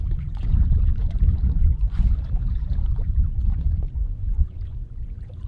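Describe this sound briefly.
Wind buffeting the microphone in an uneven low rumble, with water lapping at the rocks.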